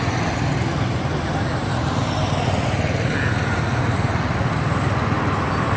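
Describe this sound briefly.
Road traffic going by: a steady hum of passing vehicles, with cars and motorbikes swelling as they pass.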